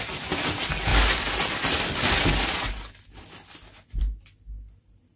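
Clear plastic wrapping crinkling loudly as hands handle it for about three seconds, then softer rustles and a brief dull bump.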